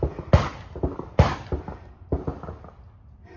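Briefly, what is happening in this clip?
Gunshots from an outdoor pistol range: a string of sharp cracks at uneven intervals.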